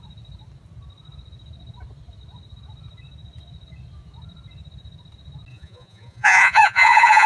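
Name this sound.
rooster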